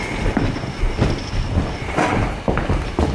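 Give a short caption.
Footsteps and irregular knocking and clattering in a room with a wooden floor.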